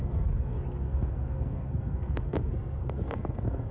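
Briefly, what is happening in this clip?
Inside a moving city bus: steady low engine and road rumble.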